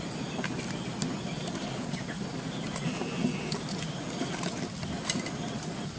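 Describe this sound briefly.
Small pebbles and gravel clicking and clattering faintly under a baby macaque's hands and feet as it crawls over loose stones, a scattering of sharp ticks over a faint steady background hiss.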